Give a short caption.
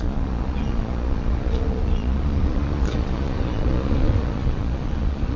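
Steady low rumble of road traffic.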